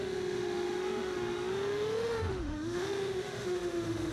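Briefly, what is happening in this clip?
Brotherhobby Returner R5 brushless motors spinning 5-inch HQProp propellers on an FPV racing quadcopter, heard from its onboard camera. The motors make a steady whine whose pitch wavers constantly.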